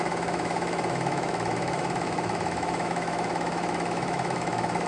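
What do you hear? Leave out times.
Super 8 film projector running steadily, a constant mechanical motor hum and whir.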